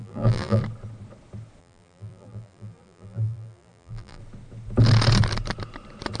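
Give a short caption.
Canoe paddle strokes: three splashing, knocking bursts.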